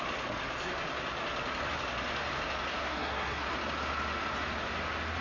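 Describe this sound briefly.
Military utility vehicles towing field guns driving past in procession, their engines running.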